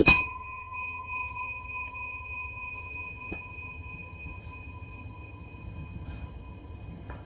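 A single struck bell-like chime: one strike that rings with several tones at once and dies away slowly, pulsing as it fades over about four seconds.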